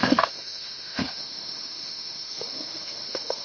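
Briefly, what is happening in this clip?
Steady high-pitched drone of insects in the forest, with scattered knocks and clacks of bamboo stakes being handled.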